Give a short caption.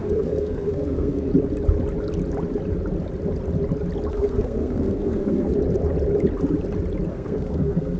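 Aquarium sponge filter bubbling: a steady stream of air bubbles rising and breaking through the water.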